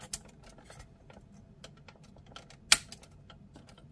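Hard plastic parts of a transforming toy jet figure clicking as they are handled and pushed into place, with scattered light clicks and one sharp click a little before three seconds in.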